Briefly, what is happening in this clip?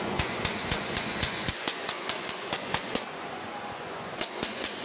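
Hacksaw sawing through a copper pipe clamped in a bench vise, in even strokes.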